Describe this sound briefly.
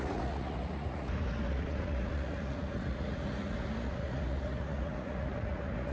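Wind rumbling on a phone's microphone outdoors, over a steady background of street noise.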